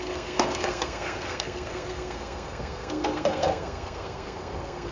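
Metal ladle clinking and scraping against a cooking pot while stirring a stew: a few sharp clinks about half a second in, then a short clatter around three and a half seconds, over a steady low hiss.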